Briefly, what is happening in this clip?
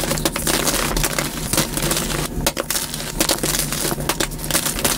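Hands crushing and crumbling blocks of dyed gym chalk into powder: dense, continuous crunching and crackling with many sharp crumbly snaps, played back at double speed.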